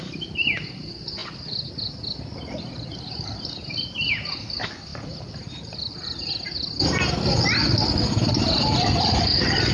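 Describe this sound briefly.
Forest ambience: a steady, high insect drone with a few birds calling in short, downward-sliding notes.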